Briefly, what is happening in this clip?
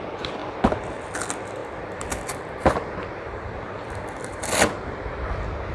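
A small child opening and handling a cardboard toy box: scattered rustles and scrapes.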